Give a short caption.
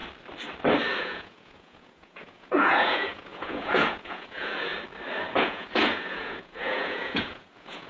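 A person breathing hard and wheezing from exertion, with sharp knocks and thumps scattered through it, in three long spells broken by two short silences.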